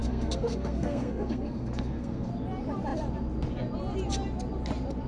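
Scattered voices of players and onlookers around an outdoor volleyball court, heard over a steady low hum, with a few sharp taps. A single steady high whistle note cuts off just at the start.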